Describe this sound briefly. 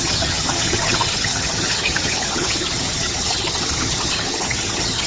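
Water jetting from PVC pipe spouts into a plastic kiddie pool, a steady pouring and trickling with water spilling over the rim. A few short dull knocks stand out.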